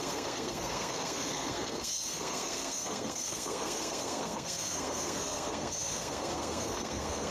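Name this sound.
train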